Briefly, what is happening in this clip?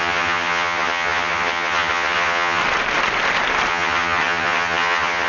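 A concert audience applauding.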